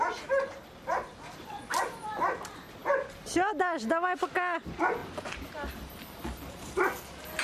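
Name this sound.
goat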